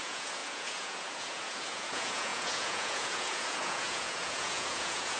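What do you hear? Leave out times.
Heavy cyclonic downpour.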